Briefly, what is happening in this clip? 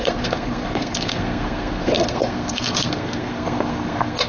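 Snap-on lid of a thin plastic deli cup being worked open by fingers: scattered sharp plastic clicks and snaps.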